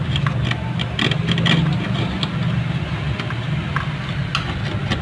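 Light scattered clicks and taps of a surgical blade working at the Apple logo in an iPhone 6s back housing, with one sharper click about four and a half seconds in, over a steady low hum.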